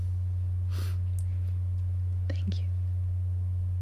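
A steady low hum throughout, with soft, whispered speech about a second in and again just past the middle ("thank you").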